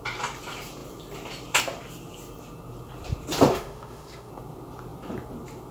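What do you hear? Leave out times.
A toddler eating at a plastic high-chair tray: a handful of light knocks and clicks spread over quiet room tone.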